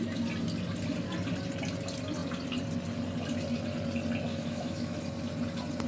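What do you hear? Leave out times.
Water trickling and splashing through a homemade aquaponics system of PVC grow pipes, over the steady hum of its water pump.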